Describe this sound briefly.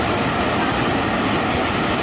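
FS Mercitalia E.652 electric locomotive moving slowly along the platform, with a steady running sound of its motors, cooling fans and wheels on the rails.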